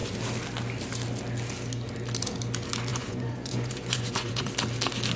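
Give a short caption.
Irregular crinkling, scraping and small clicks of paper and plastic lining being cut and pulled from the openings of a hollow, hardened paper clay pumpkin shell, over a steady low hum.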